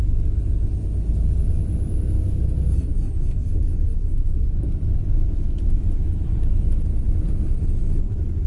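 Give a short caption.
Loud low road rumble and engine hum inside a moving car.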